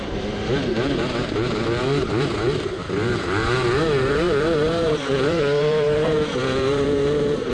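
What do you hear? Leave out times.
A racing lawnmower's engine runs hard under full throttle, heard from on board.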